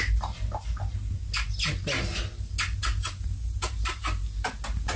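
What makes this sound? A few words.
clicks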